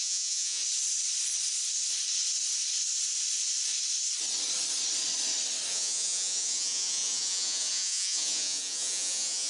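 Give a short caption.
Gas brazing torch flame hissing steadily while brass is laid over a crack in a cast-iron steam brake cylinder.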